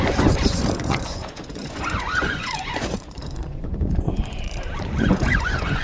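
Fishing reel being cranked, its gears clicking, while a fish is fought on the line.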